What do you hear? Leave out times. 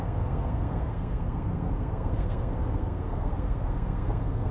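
Steady low background rumble.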